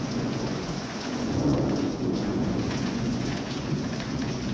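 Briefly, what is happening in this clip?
Steady rain falling.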